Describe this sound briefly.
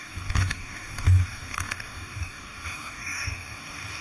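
Rushing whitewater of a river waterfall, heard through a helmet-mounted GoPro's housing as a kayak runs the drop.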